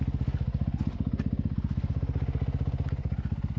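An engine idling steadily with a quick, even pulse, with a few light clicks over it.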